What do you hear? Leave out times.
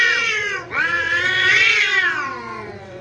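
Domestic cats yowling at each other in a face-off.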